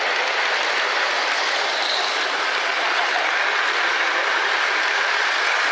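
Model freight train rolling past close by on metal track, its wheels giving a steady rolling rattle.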